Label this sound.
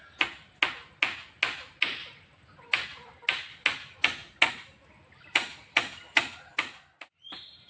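hammer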